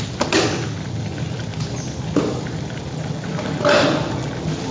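Wok of vegetable soup simmering on the stove with a low, faint bubbling patter. Two short sharp knocks or clinks cut through it, one about half a second in and a louder one about three and a half seconds in.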